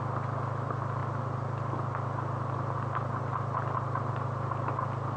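A steady low hum under scattered light ticks and taps from a tape measure and pencil marking joist layout on lumber.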